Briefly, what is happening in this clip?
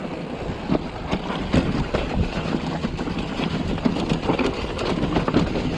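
Mountain bike riding down a rough stony track: tyres crunching over loose rock with a constant rattle and knocking from the bike, and wind noise on the microphone.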